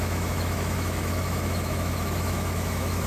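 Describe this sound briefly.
Swaraj 855 FE tractor's diesel engine running steadily, driving a multi-crop thresher working on wheat, with an even low drone and no changes in pace.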